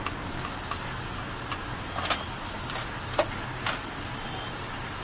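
Deep-fried potato fries being dropped into an aluminium foil container: a few light taps and crinkles of the foil, the sharpest three between about two and four seconds in, over a steady low background hum.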